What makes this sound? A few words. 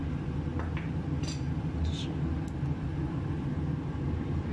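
cooking pot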